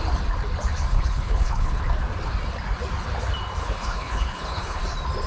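Creek water running steadily.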